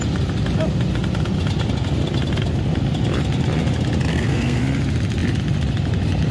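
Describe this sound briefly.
Engines of a column of enduro dirt bikes and quad bikes riding slowly past at low revs, blending into one steady drone, with a few short revs from individual machines.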